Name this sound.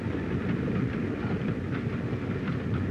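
train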